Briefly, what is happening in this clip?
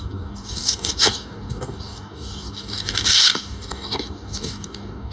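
Paper coin-roll wrapper being torn open in a few short rips and crinkles.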